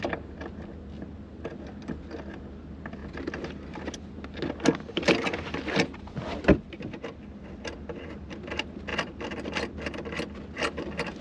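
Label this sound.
metal hardware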